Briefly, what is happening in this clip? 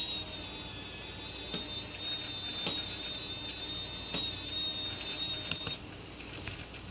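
Small electric winch motor on an SCX10 RC crawler reeling in its line under load, pulling another RC truck toward it: a steady high-pitched whine.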